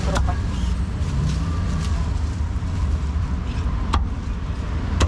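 A few sharp cleaver chops on a wooden chopping block, spaced out, with the last two about a second apart near the end. Under them runs a steady low rumble of street traffic.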